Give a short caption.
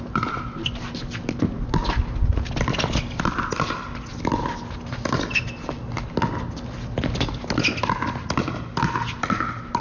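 Pickleball rally: a long run of sharp pops from paddles striking the plastic ball and the ball bouncing on the court, coming irregularly, sometimes in quick volleys.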